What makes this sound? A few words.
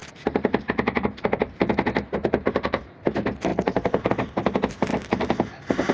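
mallet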